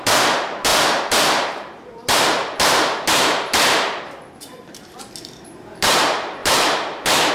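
Handgun shots fired at a steady pace, about one every half second, each followed by a long echo off the walls of an indoor range. Eight shots, a pause of about two seconds, then four more.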